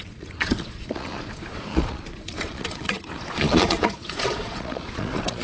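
Irregular knocks, clicks and rattles of fishing gear being handled on a plastic sit-on-top kayak, over water lapping at the hull. The loudest clatter comes about three and a half seconds in.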